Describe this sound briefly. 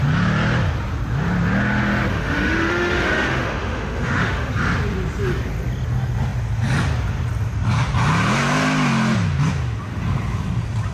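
Rock racing buggy engine revving hard and repeatedly on and off the throttle.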